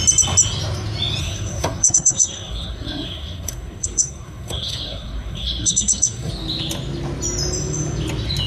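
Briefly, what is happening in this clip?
Caged finches chirping.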